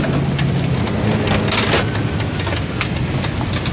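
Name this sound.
vehicle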